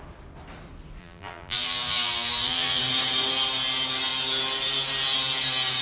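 An angle grinder grinding a bevel into the edge of steel angle iron to prepare it for a stronger weld. After a quieter start it cuts in suddenly about two seconds in as a loud, steady grind with a hum under it.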